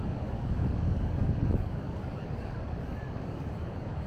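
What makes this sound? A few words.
ambience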